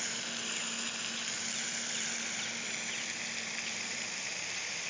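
Steady outdoor background: a low, even hum under a constant high hiss, with no distinct event.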